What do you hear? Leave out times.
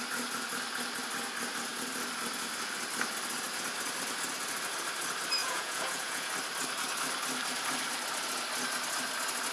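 Citroën GS's air-cooled flat-four engine running steadily as the car pulls slowly out of the garage past the camera.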